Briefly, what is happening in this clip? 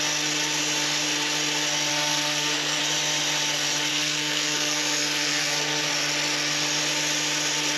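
Angle grinder running steadily while grinding down a cow's claw sole. The trimming opens up the sole where an abscess is suspected underneath.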